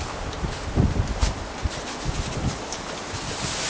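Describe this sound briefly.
Wind buffeting the microphone outdoors.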